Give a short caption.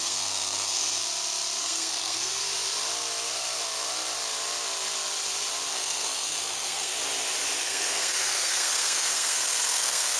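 Super modified two-wheel-drive pulling truck's engine running at full throttle while dragging the weight sled.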